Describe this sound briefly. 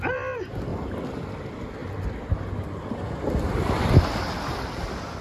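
Water rushing down a body slide as the rider slides through it.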